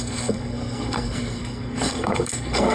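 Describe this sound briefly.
Paper and card being handled: intermittent rustling and light taps.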